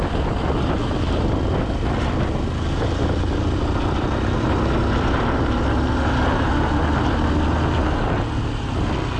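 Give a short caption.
Wind buffeting the microphone of a moving camera: a steady low rumble, with a faint tone underneath that slowly drifts in pitch.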